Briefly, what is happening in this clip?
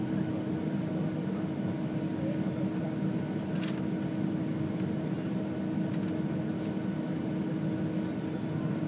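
Steady cabin hum heard inside a Boeing 757-200 on the ground before takeoff, with a constant low drone tone and no change in level.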